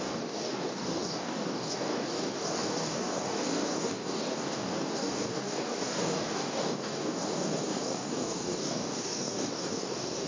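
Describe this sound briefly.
Steady rush of wind noise on the microphone, mixed with mountain bike tyres rolling over packed snow on a downhill run.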